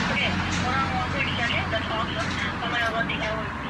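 A faint voice talking through a phone's speaker, with a steady low hum of road traffic underneath.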